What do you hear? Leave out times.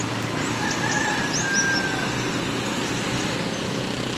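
Outdoor town ambience heard from a height: a steady hum of distant traffic, with small birds giving many brief, high chirps throughout.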